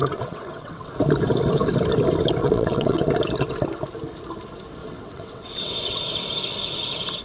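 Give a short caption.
Scuba diver breathing through a regulator underwater.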